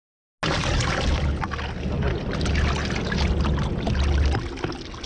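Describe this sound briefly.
After a moment of silence, a steady rush of water and wind noise on a small fishing boat, with low rumbling and a few light knocks.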